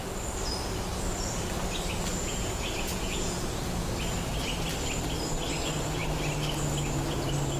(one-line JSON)
{"title": "a biking route near Biedrusko - forest ambience", "date": "2012-09-02 13:43:00", "description": "very rich, playful, intricate forest ambience, yet not possible to enjoy due to distant motorbikes...", "latitude": "52.53", "longitude": "16.95", "altitude": "69", "timezone": "Europe/Warsaw"}